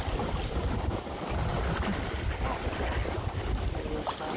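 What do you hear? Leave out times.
Wind buffeting the microphone in uneven gusts over the rush of water along an Alberg 30 sailboat's hull as it sails along.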